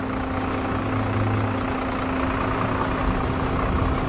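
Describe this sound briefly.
Diesel engine of a 6x6 MAN trial truck running steadily as the truck crawls slowly over rough ground, a constant low drone.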